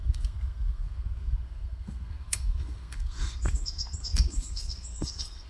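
A small songbird chirping in high, quick phrases for a couple of seconds around the middle. Faint scattered clicks and a low steady rumble run beneath it.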